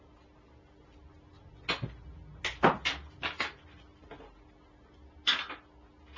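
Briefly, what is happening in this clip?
Workbench handling noise.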